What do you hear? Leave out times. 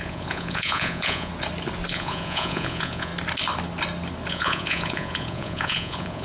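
A person chewing sushi close to the microphone.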